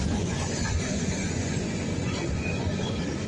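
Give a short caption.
Freight train of covered hopper cars and boxcars rolling past at close range: a loud, steady rumble of steel wheels running on the rails.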